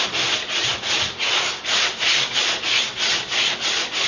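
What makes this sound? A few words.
sanding block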